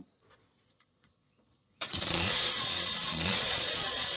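Two-stroke, three-port three-wheeler engine running loudly after a new pickup coil has been fitted. It cuts in suddenly about two seconds in, after a stretch of near quiet with a few small handling clicks.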